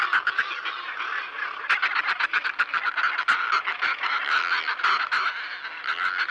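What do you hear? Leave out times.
Northern fulmar cackling calls.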